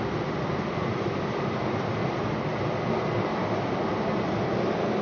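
SEPTA Broad Street Line subway train running at speed, heard from inside the car: a steady, loud rumble of wheels on rail, growing slightly louder as it goes.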